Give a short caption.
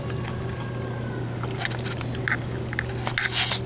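Raccoons feeding at a plastic tub of water.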